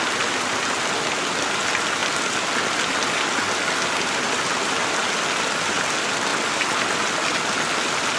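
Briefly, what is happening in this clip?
Heavy rain falling steadily on broad plant leaves and bare ground, a dense, even hiss of drops.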